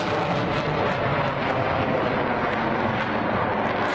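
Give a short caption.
Loud jet noise from an F-16 fighter flying an aerobatic display, rising and falling in a sweeping whoosh as the jet turns and changes distance.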